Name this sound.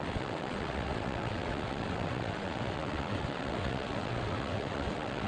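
stream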